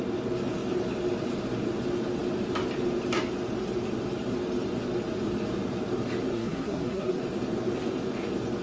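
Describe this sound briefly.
Kitchen cooking sounds: a steady low hum throughout and a few light clinks of metal tongs against a pot.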